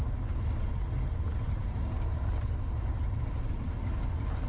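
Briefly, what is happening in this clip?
The Cessna 150's four-cylinder air-cooled Continental O-200 engine and propeller running steadily, heard from inside the cabin as the plane taxis on the ground.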